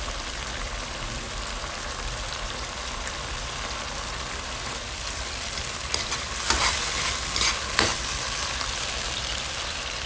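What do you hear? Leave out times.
Onions, peppers and sauce sizzling steadily in a non-stick frying pan.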